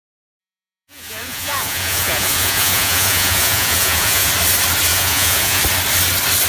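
AstraSteam Chemik steam jet cleaner blasting a jet of steam and chemical into a carpeted car floor mat: a loud, steady hiss that starts suddenly about half a second in, with a low steady hum beneath it.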